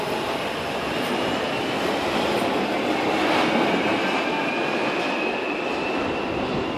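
London Underground Jubilee line 1996 Stock train pulling out of the platform and running into the tunnel: steady rumble of wheels on rails, with a traction whine that rises slowly in pitch as it speeds up.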